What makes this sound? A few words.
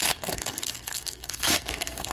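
card pack wrapper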